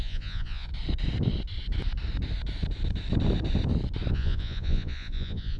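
Spirit box radio scanner sweeping through stations: chopped static that clicks over about six times a second, with strong wind buffeting the microphone.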